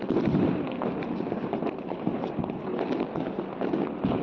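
Diwali firecrackers and fireworks crackling and popping continuously, many small sharp bangs close together.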